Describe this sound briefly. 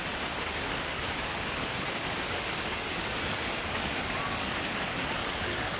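Alakapuri waterfall in full spate after heavy rain: falling water rushing with a steady, even, powerful sound.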